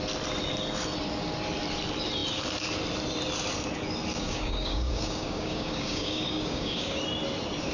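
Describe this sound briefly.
Tropical forest ambience: many birds chirping and calling over a faint steady hum.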